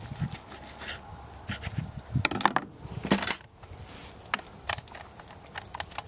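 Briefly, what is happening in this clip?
Electric reciprocating saw cutting through lamb bone to separate the shank from the shoulder roast.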